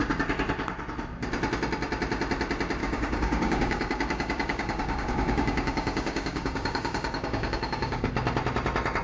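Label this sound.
road works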